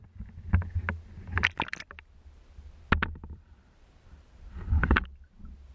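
Water splashing and sloshing against an action camera's waterproof housing as it is dipped below the surface, in about six separate bursts with sharp knocks, the longest one near the end.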